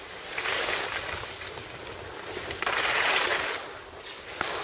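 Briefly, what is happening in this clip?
Skis scraping over packed snow and wind rushing over the microphone during a downhill run, rising and falling in several loud swells.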